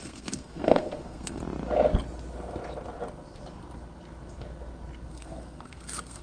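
A person chewing and biting into a ketchup-dipped french fry close to the microphone, with two crisp bites near the end.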